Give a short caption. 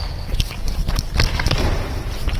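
Sneakered footsteps on a hardwood gym floor: running strides broken by quick two-step braking stops of a deceleration drill, as irregular sharp steps throughout.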